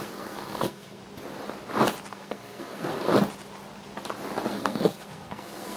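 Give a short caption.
A hairbrush dragged through thick curly hair.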